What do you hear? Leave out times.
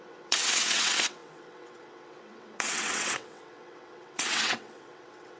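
Stick (arc) welder making six short tack welds on the joints of a steel-strip frame.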